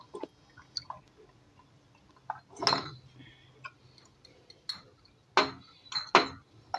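Glass bottles and a stainless steel funnel clinking together several times, with liquid trickling through the funnel into the small glass bottles. The loudest clinks come in the second half.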